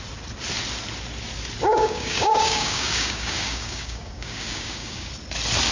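A dog barks twice, short and about half a second apart, over a rustling hiss of tall grass and weeds.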